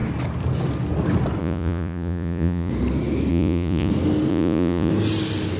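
Garbage truck's diesel engine running with a steady low rumble, its pitch rising slowly as it revs up; about four and a half seconds in, a short sharp hiss of released air from the air brakes.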